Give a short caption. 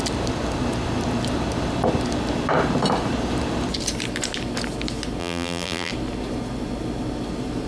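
Kitchen cooking sounds.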